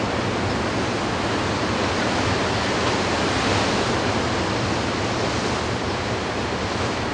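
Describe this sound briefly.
Steady rushing outdoor noise with a low steady hum underneath, unchanging throughout.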